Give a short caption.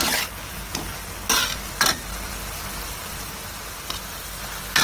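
Squid stir-frying with green peppercorns in a wok.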